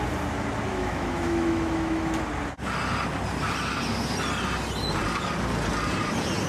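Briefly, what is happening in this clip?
Skid-steer loader's diesel engine running and revving under load as it lifts a bucket of debris, its pitch slowly gliding up and down.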